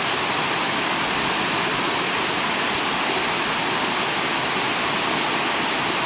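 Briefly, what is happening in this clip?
Rain-swollen mountain river rushing fast, with a small cascade pouring over rocks into it: a steady, even rush of water.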